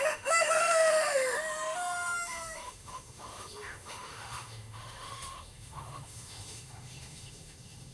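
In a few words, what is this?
chicken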